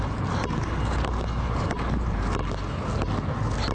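Two basketballs dribbled hard on a hardwood gym floor. The bounces come in a steady rhythm, a strong one about every two-thirds of a second with lighter ones between.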